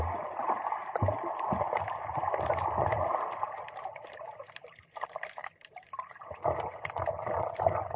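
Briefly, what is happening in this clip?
Muffled water sloshing and gurgling around a camera held just below the surface, heard through its waterproof dive housing.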